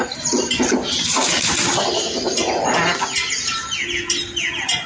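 Birds chirping in a run of short, quick, falling chirps, with a brief rustle of movement about one and a half seconds in.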